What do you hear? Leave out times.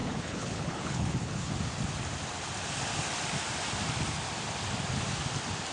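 Wind buffeting the microphone in uneven gusts, over the steady wash of small waves breaking at the shoreline.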